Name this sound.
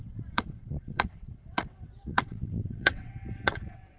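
tool strikes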